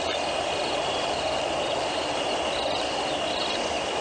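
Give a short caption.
Insects calling, crickets among them: one unbroken high trill.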